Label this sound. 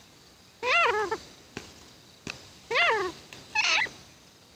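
francolin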